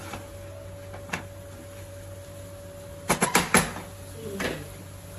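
Kitchen utensils knocking against a cooking pan: a few light clicks, then a quick run of four sharp knocks about three and a half seconds in, over a steady low hum.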